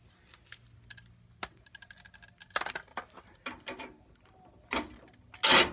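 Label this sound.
hammer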